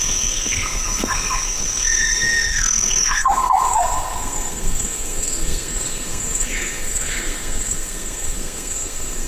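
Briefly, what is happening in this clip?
Tropical forest ambience: a steady high insect drone with scattered short bird calls.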